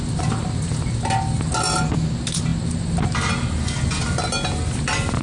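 Hanging metal kitchenware, stainless pots, cups and utensils, clanking and clinking as Rhodesian Ridgeback puppies knock into it. There are scattered ringing knocks, a cluster about one and a half seconds in and more near the end, the sharpest near the end.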